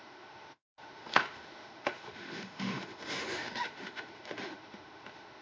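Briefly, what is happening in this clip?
Hands handling paper and wooden craft sticks on a foam-board cutout.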